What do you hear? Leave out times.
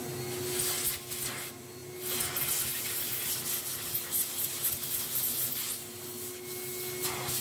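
A vacuum cleaner running, its crevice nozzle rubbing and scraping over a dusty filter pad in rapid strokes.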